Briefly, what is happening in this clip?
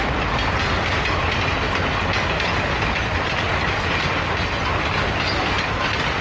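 Excursion train rolling past on the track, its wheels clicking rapidly over the rail joints, the rumble slowly fading as it moves away.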